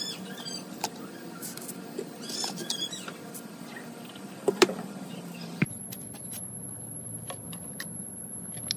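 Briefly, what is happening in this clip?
Scattered light knocks, taps and scraping from a small cement water trough and a plastic water bottle being handled and scrubbed on wet concrete.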